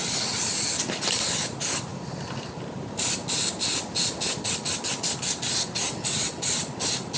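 Aerosol spray can of black Plasti Dip hissing as it lays a black backing coat inside a clear RC truck body: a steady spray for about a second and a half, then short puffs, a brief pause about two seconds in, then quick short bursts about three a second.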